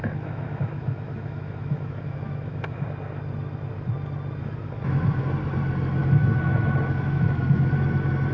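A motor vehicle's engine idling with a steady low hum, which grows louder about halfway through.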